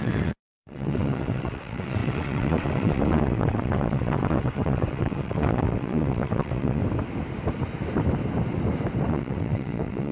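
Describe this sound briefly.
Electric commuter train (KRL Commuter Line multiple unit) passing on the railway.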